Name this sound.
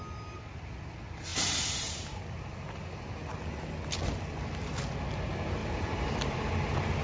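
tow truck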